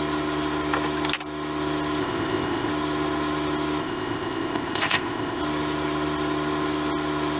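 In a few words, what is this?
handling knocks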